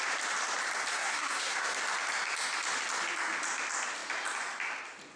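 A small group of people applauding, thinning out near the end and then cutting off suddenly.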